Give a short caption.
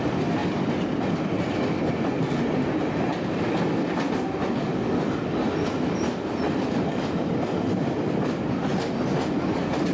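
Train running along the track: a loud, steady rumble with rail clatter, broken by a few abrupt cuts.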